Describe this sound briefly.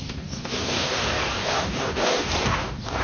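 A cotton towel rubbing over a car's inner door panel and door jamb, an uneven scratchy rustle of wiping strokes.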